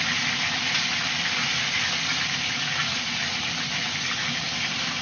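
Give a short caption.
Chicken wings frying in hot oil in a stainless steel wok.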